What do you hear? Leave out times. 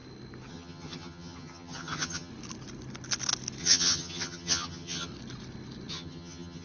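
A dog chewing saltine crackers.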